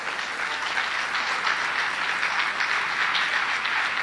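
A congregation applauding steadily: many hands clapping together.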